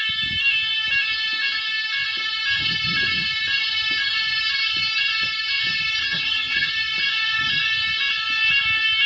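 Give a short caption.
Fire alarm sounders of a type 4 alarm system (Son'Écla panel and Roshni sounders) sounding the evacuation signal: a loud, high, rapidly pulsing multi-tone alarm that runs without a break.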